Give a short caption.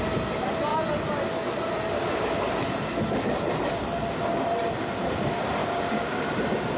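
Mumbai suburban electric train running on the rails, heard from inside the open-mesh luggage compartment: a steady rumble and rattle of wheels and carriage with a high whine that rises slightly in pitch.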